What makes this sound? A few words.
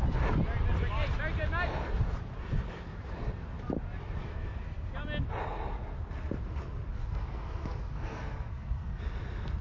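wind noise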